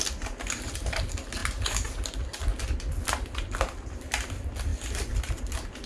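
Aluminium foil takeaway container being opened by hand: the crimped foil rim is bent back and the card lid pried off, giving many irregular sharp crinkles and crackles.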